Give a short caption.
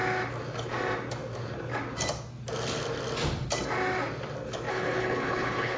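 Vinyl cutting machine cutting a design.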